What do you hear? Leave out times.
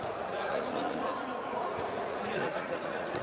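Indoor football match: players' voices shouting and calling, with repeated thuds of the ball being kicked on artificial turf inside an inflatable sports dome.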